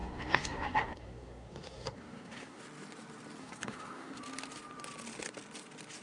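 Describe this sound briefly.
Thin plastic protective film and its backing liner crinkling and rustling as they are handled and peeled over a MacBook's aluminium lid, with scattered light clicks and taps.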